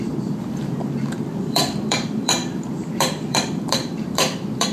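Metal spoon knocking against a white ceramic bowl: eight sharp clinks with a short ring, starting about two seconds in and spread over about three seconds.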